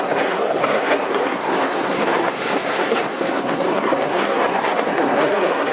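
Wind buffeting the microphone in a steady rushing noise, with water splashing past a moving boat's hull.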